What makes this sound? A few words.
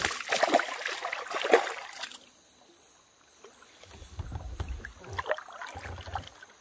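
water splash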